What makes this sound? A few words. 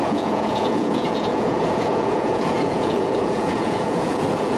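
train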